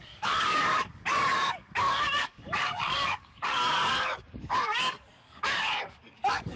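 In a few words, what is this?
dog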